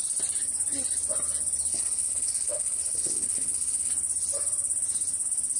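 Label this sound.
insects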